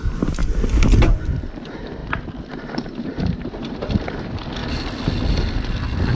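Mountain bike rolling downhill over a loose, stony dirt trail: a low rumble of wind on the camera microphone and tyres on gravel, with scattered clicks and rattles from stones and the bike. The rumble grows louder toward the end as speed builds.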